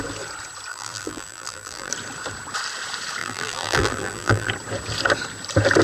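Sea water washing against a plastic sit-on-top kayak in a steady hiss, with a sharp knock against the hull a little past halfway and several lighter knocks after it.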